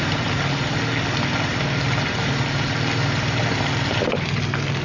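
Steady hum and hiss of a kitchen gas hob with a pot of pasta water at the boil. About four seconds in there is one short, sharp knock of a cooking utensil against a pan.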